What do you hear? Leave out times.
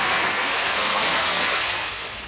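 Surf washing up on a sandy beach.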